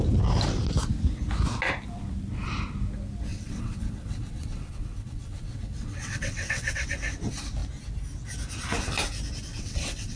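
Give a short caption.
Coloured pencils shading on paper.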